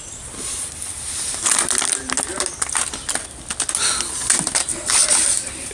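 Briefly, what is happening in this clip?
Sharp clicks and pops over a faint hiss.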